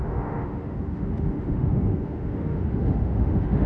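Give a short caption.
MQ-9 Reaper drone's turboprop engine flying past low overhead.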